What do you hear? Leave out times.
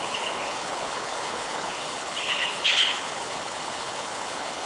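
A bird calling in forest.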